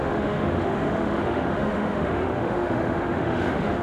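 A passenger ferry's engines running steadily while the boat is underway, an even noise without breaks.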